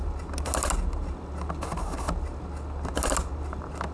Sound effects > Objects / House appliances
COMCam-Blue Snowball Microphone, CU Canon DL 9000, Focus Lens, In, Out Nicholas Judy TDC
A Canon DL-9000 focus lens zooming in and out.
Blue-brand, foley, out, zoom, camera, Blue-Snowball, canon, dl-9000, focus-lens, lens, focus